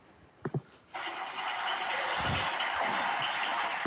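A few sharp clicks, then a loud, steady hiss of noise over the video-call audio. The hiss starts suddenly about a second in and lasts about three seconds.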